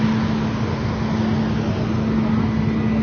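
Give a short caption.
Steady mechanical hum: a constant low drone holding one pitch throughout over a wash of outdoor noise.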